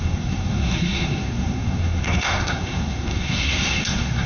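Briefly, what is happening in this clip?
Light metallic clinks and rattles as a head gasket is lowered over the timing chain and fitted onto the cylinder of a Yamaha YFZ450 engine.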